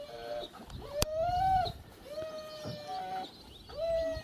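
Shepherd-type dog whining in a string of long, drawn-out whines, eager and impatient while kept sitting and waiting. A single sharp click about a second in.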